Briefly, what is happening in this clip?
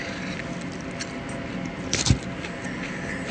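Metal fork clinking and tapping on a dinner plate in scattered sharp strikes.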